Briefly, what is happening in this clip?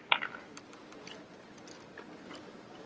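Pool shot.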